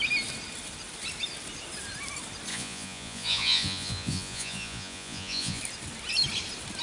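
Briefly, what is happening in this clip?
Wild birds calling and chirping on and off over quiet outdoor ambience, with a few soft low thumps.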